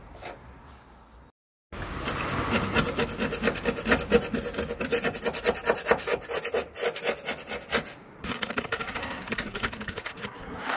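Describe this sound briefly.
Razor-blade scraper scraping crusted grime and rust off the Subaru Sambar van's painted steel cargo floor and sill, in quick repeated strokes.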